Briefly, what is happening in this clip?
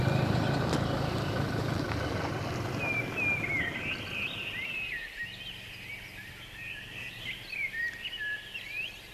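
An SUV driving away.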